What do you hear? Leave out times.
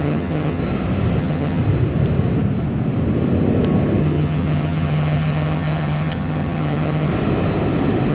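Boeing 737-300's CFM56-3 jet engines running at low power on the runway.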